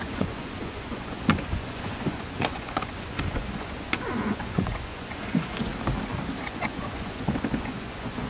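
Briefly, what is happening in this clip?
A small boat being paddled: paddle strokes in the water with irregular knocks and clicks, over a steady low rush.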